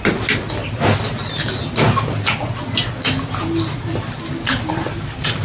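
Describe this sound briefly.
Eating sounds from fried samosas.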